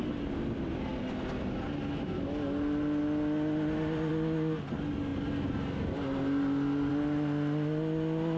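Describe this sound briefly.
Yamaha Viper snowmobile's 1050 cc three-cylinder engine in a Yamaha YXZ1000R side-by-side, heard from the cab under hard driving. The engine note climbs steadily as it accelerates, with several sudden drops and one jump in pitch as it shifts and comes off and back on the throttle.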